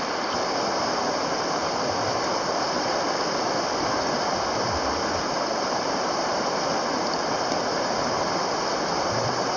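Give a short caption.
Fast, shallow river rushing steadily over a cobble and gravel bed through riffles.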